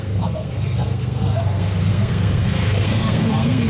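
A low, steady motor-vehicle engine rumble that grows slowly louder, with faint voices murmuring underneath.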